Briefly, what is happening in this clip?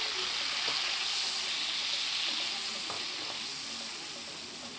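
Onion rings from the pork marinade sizzling in hot oil in a wok, stirred with metal tongs, with a couple of clinks of the tongs against the pan.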